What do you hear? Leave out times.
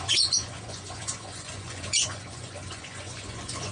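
A palm civet moving about in a wire cage, its cage giving a few sharp clicks and rattles.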